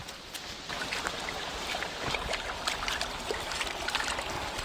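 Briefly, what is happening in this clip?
A small stream running and splashing over rocks, with scattered footstep clicks and scuffs.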